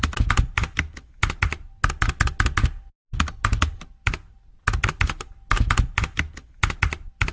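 Computer keyboard typing: quick runs of key clicks broken by short pauses, stopping shortly before the end.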